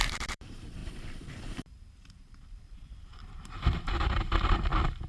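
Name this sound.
sled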